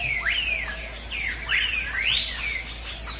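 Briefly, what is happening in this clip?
Jungle ambience: many birds chirping and calling over one another in quick rising and falling whistles.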